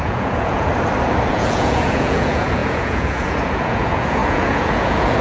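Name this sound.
traffic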